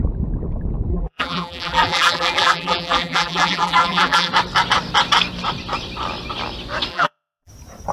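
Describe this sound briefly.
Leopard growling.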